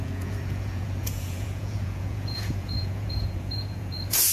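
Tyre inflator at work on a car tyre, its air hose fitted to the valve: a steady low mechanical hum, with a run of about five short high beeps from the inflator from about two seconds in, then a short hiss near the end before the sound cuts off suddenly.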